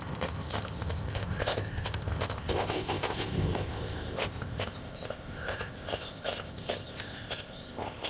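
Two coupled Class 150 Sprinter diesel multiple units passing: a steady low engine drone with many irregular sharp clicks, and a few faint bird chirps in the middle.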